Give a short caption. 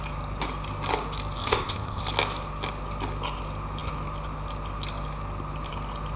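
Close-up eating sounds: roast pork belly is pulled apart by hand and chewed.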